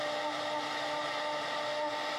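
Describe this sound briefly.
CNC router spindle running at speed while its small carving bit cuts a relief into wood. It makes a steady whine of several tones over a constant hiss of cutting.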